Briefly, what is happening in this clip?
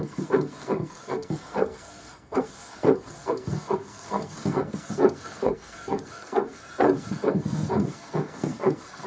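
Epson R1400 inkjet printer converted to a UV-LED flatbed, printing.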